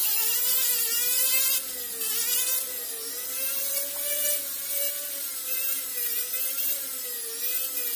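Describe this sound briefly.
Jeweller's rotary tool spinning a blue polishing bit against a silver ring: a high whine that wavers up and down in pitch as the bit bears on the metal, with a scratchy hiss.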